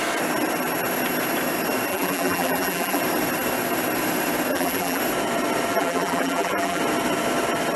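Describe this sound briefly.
Steady, loud helicopter cabin noise: engine and gearbox whine, heard as several steady tones over an even hiss.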